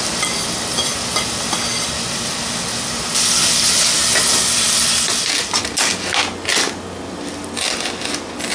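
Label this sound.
sizzling pot, scissors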